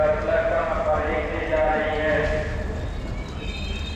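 Passenger train coach in motion: a steady low rumble and the clatter of wheels over the rails, with people's voices in the coach over it.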